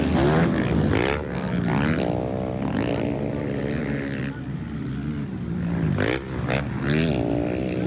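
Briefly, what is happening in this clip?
Motocross dirt bike engines racing past, revving up and dropping again and again as the riders accelerate and change gear, with several bikes overlapping.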